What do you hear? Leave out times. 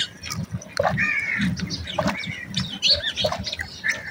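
A goat drinking flour-mixed water from a steel bowl: faint, irregular sucking and slurping sounds. Birds chirp a few times in the background.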